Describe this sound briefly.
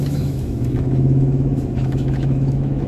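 Vehicle engine heard from inside the cabin while driving, a steady low hum under light throttle.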